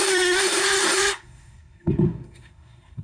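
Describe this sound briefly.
Cordless drill spinning a hard-bristled wire wheel against a copper ingot clamped in a vise: a steady whir with a hiss of bristles scrubbing the metal.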